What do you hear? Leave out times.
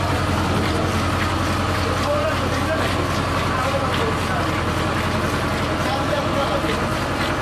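Dairy cattle mooing several times.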